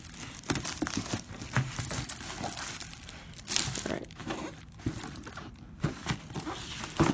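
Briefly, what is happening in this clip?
Clear plastic shrink wrap crinkling and tearing as it is pulled off a cardboard box, in irregular rustles and crackles.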